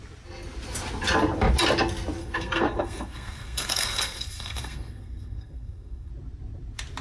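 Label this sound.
plastic packaging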